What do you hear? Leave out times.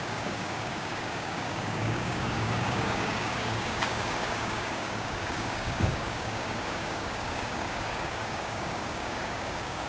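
Floodwater rushing across a road, a steady, even hiss.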